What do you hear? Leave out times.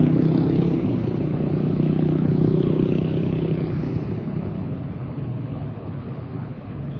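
Street traffic.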